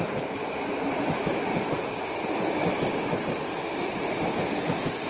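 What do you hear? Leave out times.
EP07 electric locomotive and its passenger coaches passing close by: loud running noise of wheels on rails, with clatter and a steady high squeal.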